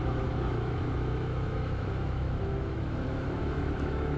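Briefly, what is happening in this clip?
Motorcycle ridden along a gravel track: the engine runs steadily under continuous road noise.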